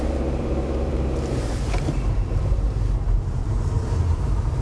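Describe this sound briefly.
Car reversing: its engine runs at low revs under light throttle, the pitch rising and falling a few times as it moves.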